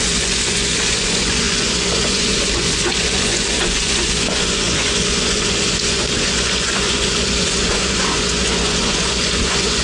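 Floured chicken breast pieces frying in butter in a pan: a steady sizzle with scattered small pops.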